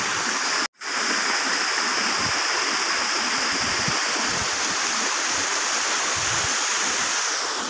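Steady rush of a waterfall's falling water. It cuts out for an instant about half a second in and turns a little softer and duller near the end.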